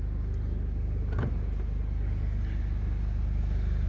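Mercedes-Benz C220 BlueTec's 2.1-litre CDI diesel idling with a steady low hum, and a single sharp click about one and a half seconds in as the boot lid latch releases.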